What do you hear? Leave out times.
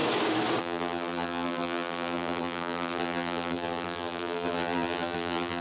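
IMCA Sport Mod race cars' V8 engines running steadily on the dirt oval at an easy, even pace as the field slows for a caution.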